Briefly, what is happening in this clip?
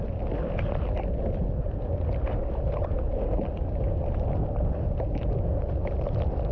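Mountain bike ridden over a rough dirt trail, heard through an action camera's microphone: a steady rumble of wind and rolling noise with frequent clicks and rattles from the bike over the ground.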